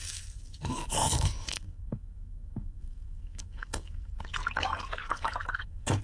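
Kitchen handling noises: a brief scraping rush about a second in, then several sharp clicks and knocks, a short rustle, and another knock near the end, as of a pan, plate and cabinet door being handled.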